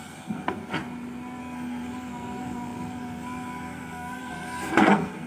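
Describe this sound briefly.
Caterpillar 320 hydraulic excavator running under load as it works its boom and bucket. Its diesel engine holds a steady note under a hydraulic whine that rises and falls with each arm movement.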